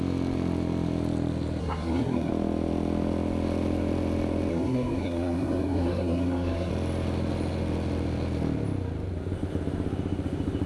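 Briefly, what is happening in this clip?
Honda CBR150R's single-cylinder engine heard from the rider's seat while riding. Its pitch rises and falls several times as the bike speeds up and eases off.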